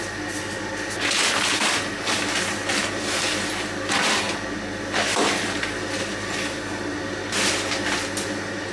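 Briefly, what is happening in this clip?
Clothes being stuffed by hand into the drum of a front-loading washing machine.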